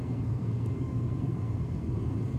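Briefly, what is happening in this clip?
ATR twin-turboprop airliner's engines and propellers running at taxi power, heard from inside the cabin: a steady low drone with a faint steady whine over it.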